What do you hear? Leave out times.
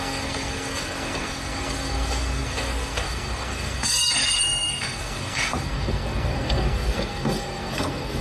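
Serpentine belt being worked off the pulleys of a SsangYong Stavic's engine with the engine stopped.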